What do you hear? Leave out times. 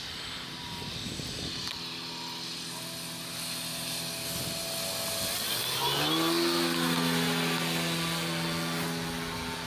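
Giant-scale electric RC biplane flying past.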